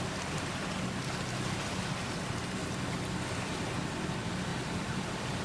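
Sailboat's engine running at a steady hum, with water rushing along the hull.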